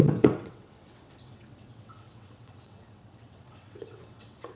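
A sharp double clunk as the blender lid is set down on the benchtop, then near-quiet, with faint soft sounds near the end as thick blended date-and-banana batter is poured and scraped from the blender jug into the bowl of dry ingredients.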